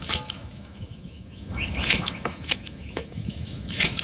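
Hand pruning shears snipping twigs off a yellow apricot (mai vàng) tree: a series of sharp, separate clicks, a couple near the start, one or two in the middle and a quick cluster near the end.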